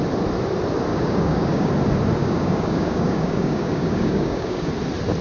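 Ocean surf breaking and washing up the sand, with wind rumbling on the microphone; the sound eases a little near the end.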